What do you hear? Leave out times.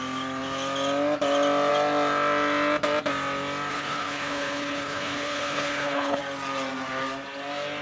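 Ford EF Falcon engine running hard through a burnout, its pitch rising and falling as the throttle is worked, over the hiss and squeal of the spinning rear tyres.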